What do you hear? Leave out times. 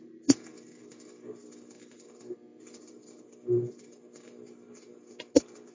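Stick (arc) welding.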